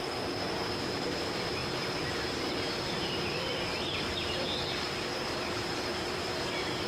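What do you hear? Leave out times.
Outdoor ambience dominated by a steady, high-pitched insect drone, over a low steady hum, with a few faint short chirps scattered through it.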